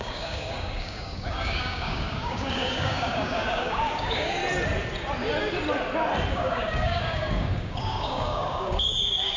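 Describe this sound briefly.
Indoor volleyball being played in a large, echoing gym: the ball is struck and bounces on the hardwood floor, amid players' indistinct voices calling during the rallies.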